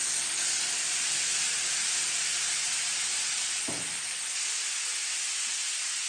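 White wine poured into a hot frying pan of sea bream fillets, deglazing it: a loud hissing sizzle of steam that starts suddenly and slowly eases.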